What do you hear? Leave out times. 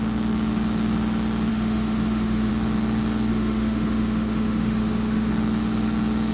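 A steady, unchanging machine hum with a low droning tone.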